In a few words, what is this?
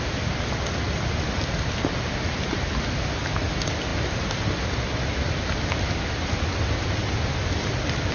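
rain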